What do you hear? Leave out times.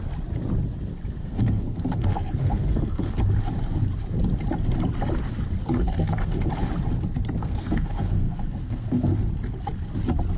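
Wind buffeting the action-camera microphone over sea water slapping against a small outrigger boat's hull, with scattered short knocks.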